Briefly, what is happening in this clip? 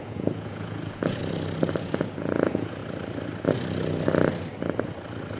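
Domestic cat purring steadily.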